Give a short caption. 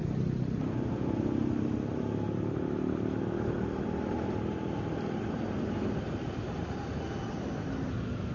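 Steady road and wind noise from a motorcycle riding in dense traffic.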